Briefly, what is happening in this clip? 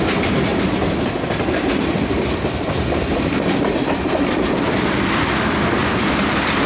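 Freight train of tank cars passing close by: a steady, loud rumble and clatter of steel wheels running on the rails, with no letup.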